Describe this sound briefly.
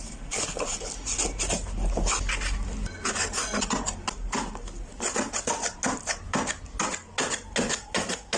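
Paper and metallic foil handled and pressed down on a board with a wooden craft stick.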